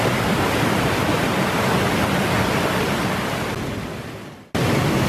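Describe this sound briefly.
Waterfall rushing loudly and steadily, its flow high in spring.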